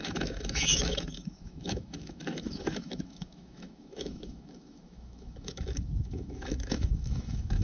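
Birds feeding at a wooden platform feeder right beside the microphone: a string of sharp, irregular taps and clicks as beaks peck and scratch at the seed, with a brief rustling burst about half a second in and a low rumble in the second half.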